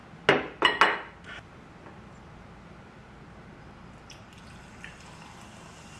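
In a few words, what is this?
pouring sparkling water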